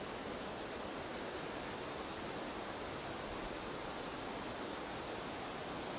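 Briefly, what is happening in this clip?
Hazel grouse decoy whistle blown close by.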